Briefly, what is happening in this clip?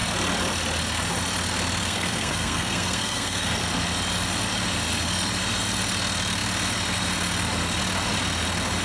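Komatsu PC350 excavator's turbocharged six-cylinder diesel (SAA6D114E-3) running steadily under work.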